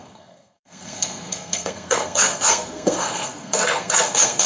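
Metal spoon scraping and knocking against an aluminium kadhai in repeated strokes as a thick paneer mixture is stirred off the heat. A brief moment of silence falls just under a second in.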